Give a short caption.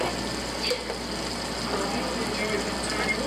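Diced sausage, ham and peppers sizzling steadily in a frying pan on a gas stove.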